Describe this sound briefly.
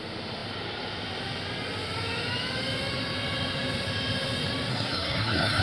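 Airbus A320-family airliner's twin turbofan engines spooling up for the takeoff roll.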